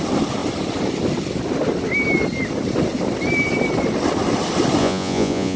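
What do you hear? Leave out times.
Ocean surf breaking and washing up a sandy beach, a steady rushing that swells and eases with each wave. A few faint, brief high chirps sound over it.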